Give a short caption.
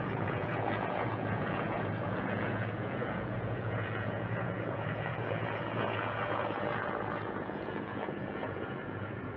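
A large formation of military helicopters flying overhead.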